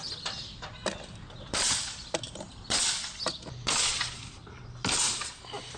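DeWalt pneumatic coil siding nailer firing nails into lap siding boards: six sharp shots, each with a brief tail, roughly one a second, with a few small clicks between.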